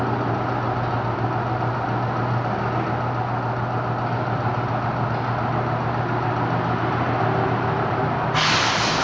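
Steady low workshop hum, changing abruptly about eight and a half seconds in to a brighter, hissier background with a short louder knock near the end.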